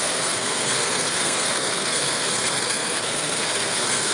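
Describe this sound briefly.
Steady heavy rain on a moving car together with the tyres on the wet road, heard from inside the cabin as an even, unbroken rush.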